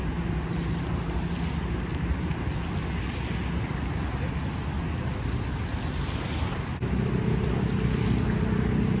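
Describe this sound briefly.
An engine running steadily under way, with wind rushing over the microphone.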